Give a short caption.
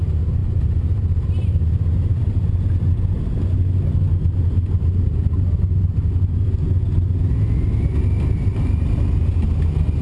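Side-by-side UTV engine running steadily under way on a gravel trail, heard from on board, with a high whine that rises and falls as the speed changes.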